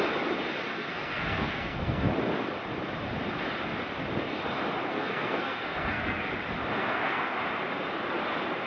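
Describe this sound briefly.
Airbus A320 airliner's jet engines running at high power as it rolls down the runway.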